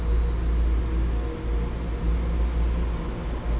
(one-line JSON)
{"title": "A Train Arrives at Great Malvern Station.", "date": "2022-02-28 14:47:00", "description": "A small event. An announcement, a train arrives and a few people leave.\nMixPre 6 II with 2 Sennheiser MKH 8020s on the surface of the platform", "latitude": "52.11", "longitude": "-2.32", "altitude": "84", "timezone": "Europe/London"}